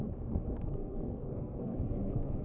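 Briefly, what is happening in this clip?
Mountain bike rolling along a loose gravel road: a steady rush of wind over the camera's microphone, with the tyres crunching on stones and small rattles and clicks from the bike.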